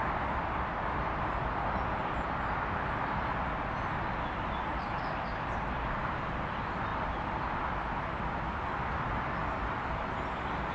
In Sichtweite der A5 dieselbige aufgenommen. Dazwischen liebliches Vogelkonzert.
Ötigheim, Germany, 9 May 2019, 09:07